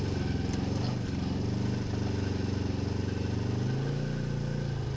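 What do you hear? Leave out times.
Polaris RZR XP 1000's parallel-twin engine running under way, heard from inside the cab.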